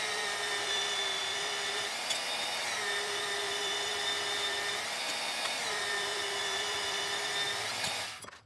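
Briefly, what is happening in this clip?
Angle grinder grinding the edge of a small steel plate, its motor whine steady but sagging briefly in pitch several times as the disc is pressed into the metal.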